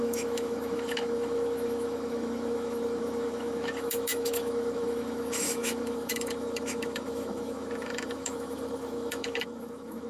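A steady low hum with a handful of light clicks and taps scattered through the middle, glass marbles and a glass jar handled on a glass tabletop.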